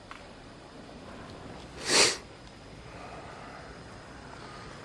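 One short, sharp sniff about two seconds in, over faint steady background noise.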